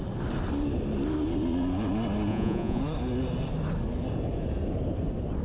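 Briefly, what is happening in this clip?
Two-stroke enduro motorcycle engine heard close up from on board, working hard through the gears over the track, its pitch wavering with the throttle.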